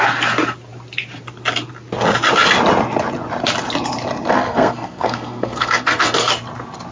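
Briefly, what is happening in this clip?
Popsicles of packed shaved ice on clear ice sticks being handled, with sharp clinks of ice on ice.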